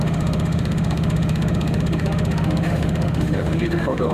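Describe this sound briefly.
Steady low drone of a running motor engine, with a man talking over it.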